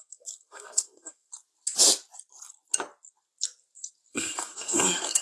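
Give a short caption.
Close-miked eating sounds: a person chewing a mouthful of bulgogi in irregular bursts.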